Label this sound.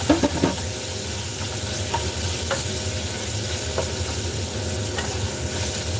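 frying pan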